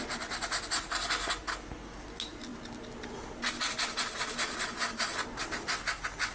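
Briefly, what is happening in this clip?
Small paintbrush scrubbing and stippling paint onto a styrene foam sheet: quick scratchy strokes in three spells, with short pauses between them.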